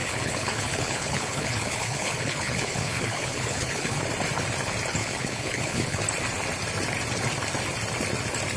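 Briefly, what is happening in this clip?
A jet of water arcing out of a pipe and falling into a pond, giving a steady, unbroken splashing.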